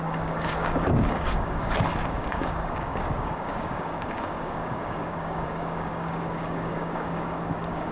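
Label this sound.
car door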